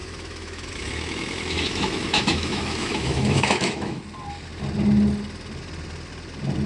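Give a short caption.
Toyota Dyna dump truck's diesel engine idling.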